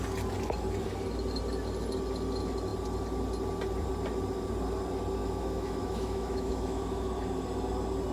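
A steady low hum with several faint steady tones above it, and a single sharp click about half a second in.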